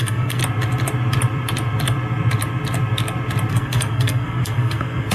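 Typing on a computer keyboard: a quick run of key clicks as a word is typed, ending with one louder keystroke, the Enter key, about five seconds in.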